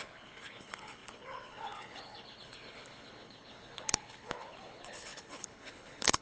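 Birds chirping faintly, with a buzzy repeating trill from about two to five seconds in. A couple of sharp clicks, then one loud rustling bump about six seconds in as the camera is handled.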